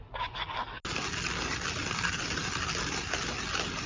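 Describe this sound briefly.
A few clinks and scrapes, like a utensil against a camp dish.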